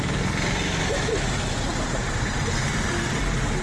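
Steady low rumble and hiss of outdoor ambience, like a vehicle engine running nearby, with a few faint voices about a second in.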